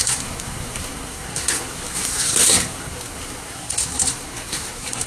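Small toy RC rock-crawler clambering onto a wooden board, its plastic wheels and chassis clicking and knocking, with one sharp knock about two and a half seconds in.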